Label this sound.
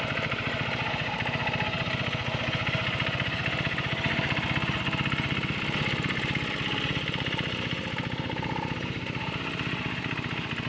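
hand tractor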